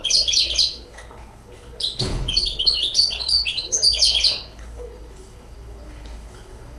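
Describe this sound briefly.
A six-month-old caged hybrid finch singing.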